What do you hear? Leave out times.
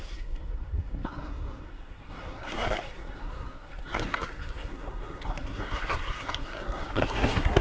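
Wind rumbling on the microphone over sloshing, splashing water, with short irregular splashy bursts throughout.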